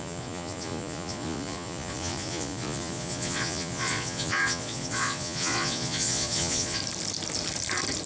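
Cumin seeds frying in hot oil in a metal kadhai for a tadka: a steady sizzle with fine crackles. A metal spoon stirs and scrapes the pan several times about halfway through and again near the end.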